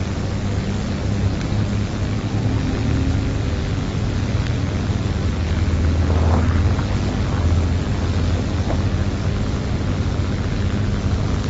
Soundscapes > Other
Field recording taken beneath the towers of a power plant adjacent to its dam. The foreground is the crackling sound of electricity passing through the cables, surrounded by the sounds of nature: grasshoppers, cicadas, crickets, and a few cars in the distance.